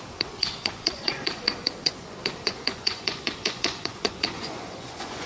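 About twenty light, quick taps of a knapping tool on a flint preform, about five a second, each with a short high ring. The taps pause briefly about one and a half seconds in, resume, and stop a little past four seconds in.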